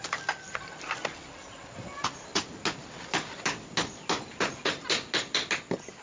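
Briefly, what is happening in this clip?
Small hammer tapping repeatedly on a rosewood golok handle and its metal ferrule as the handle is fitted. Sharp taps come in a few scattered strikes.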